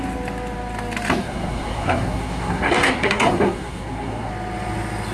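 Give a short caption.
Hitachi crawler excavator's diesel engine running steadily as it pushes over rubber trees.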